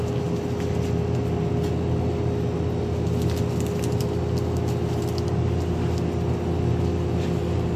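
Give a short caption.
Steady low hum of a convenience store's open refrigerated display cases and ventilation.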